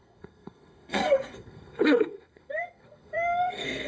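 A dog whining and grumbling: two short noisy cries with falling pitch, a few brief rising whimpers, then one longer whine near the end.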